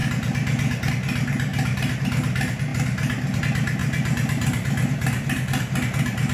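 Harley-Davidson Sportster Seventy-Two's 1200 cc air-cooled V-twin idling steadily and loudly.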